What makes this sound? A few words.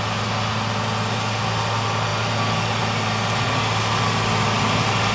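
tractor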